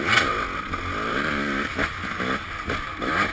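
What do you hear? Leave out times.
Off-road motorcycle engine heard through a helmet-mounted camera, revving up and down with the throttle as it rides a trail. A few sharp knocks from the bike hitting bumps are heard.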